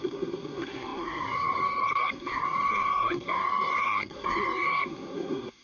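Female peregrine falcon wailing: four drawn-out calls of about a second each, each rising slightly in pitch.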